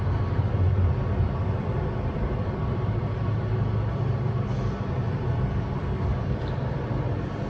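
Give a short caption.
Westinghouse dry-type hydraulic service elevator in travel: a steady low hum and rumble from the car and its hydraulic drive.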